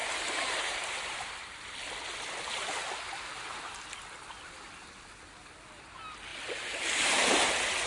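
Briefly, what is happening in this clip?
Sea waves breaking and washing up on a beach.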